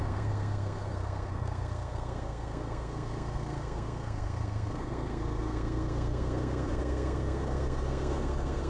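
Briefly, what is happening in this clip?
TVS Raider 125 motorcycle's single-cylinder engine running on the move, under a steady low rumble of engine and wind.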